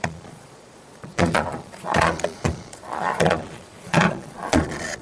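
Irregular sharp clicks and knocks, about seven or eight, from the plastic guard and head of a Milwaukee M18 Fuel string trimmer attachment being handled and turned.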